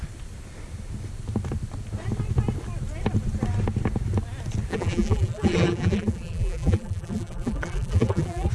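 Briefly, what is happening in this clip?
Boots scrambling over rough, loose rock.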